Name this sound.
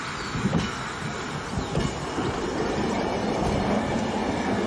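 train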